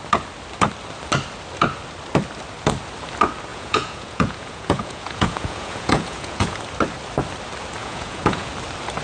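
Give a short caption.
Dry wood being chopped with a blade.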